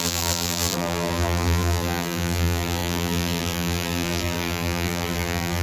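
Heavy rain hissing steadily, cutting off abruptly about a second in to a duller rushing noise with people's voices.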